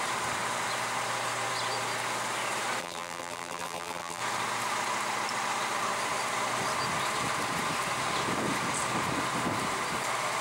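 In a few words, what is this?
crane engine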